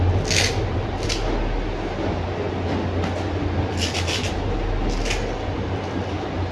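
Steady low hum of a room air conditioner and fan, with a few short scratchy rustles scattered through it.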